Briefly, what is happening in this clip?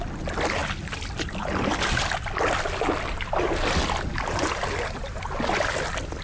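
Feet wading through shallow water over a rocky bottom.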